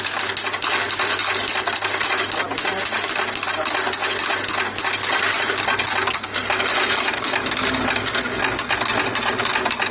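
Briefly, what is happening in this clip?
Electric coin sorter running: its motor hums steadily under a rapid, continuous clatter of coins being counted and dropping into the sorting bins.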